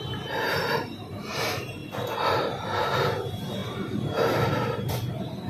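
A man's faint, strained breathing while he holds a plank: short breaths in and out, about one a second, from the effort of holding the position.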